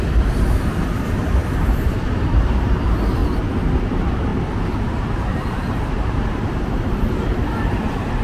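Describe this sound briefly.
City street traffic.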